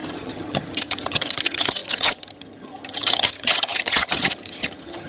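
Glossy hockey trading cards being flipped and slid against one another in the hands: two spells of crisp rustling and crackling.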